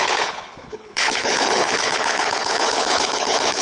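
Machine gun firing blanks in automatic bursts: a short burst at the start, then a long sustained burst from about a second in, at roughly ten shots a second.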